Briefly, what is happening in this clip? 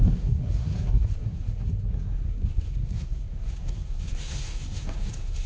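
Low, steady road and engine rumble inside a moving Honda City sedan's cabin.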